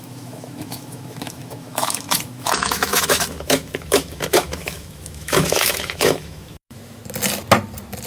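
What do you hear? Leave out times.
Slime being pressed and squished by hand, including a textured bead-filled crunchy slime.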